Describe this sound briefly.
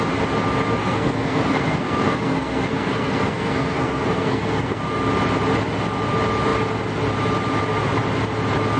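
Cabin noise of a Bombardier CRJ-900's rear-mounted GE CF34 turbofans running at high power through takeoff and initial climb: a steady rush of engine and air noise with a high whine held on one note.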